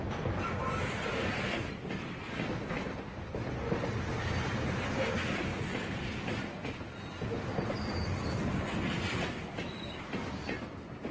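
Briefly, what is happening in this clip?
Freight cars rolling past close by, the steel wheels clacking over rail joints.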